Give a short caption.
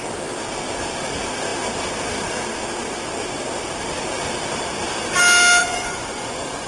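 Passenger coaches rolling past along the platform, a steady rail rumble that slowly grows fainter.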